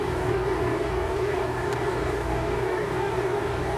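Steady low mechanical hum, even and unbroken, with a faint click about two seconds in.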